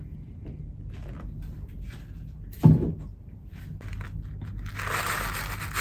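A single dull thump about two and a half seconds in, then a paper seed packet crinkling and rustling as it is handled, loudest in the last two seconds.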